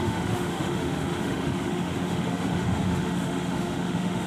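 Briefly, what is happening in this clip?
Kubota DC-105X rice combine harvester running steadily as it cuts and threshes, a constant diesel engine and machinery drone with a steady hum.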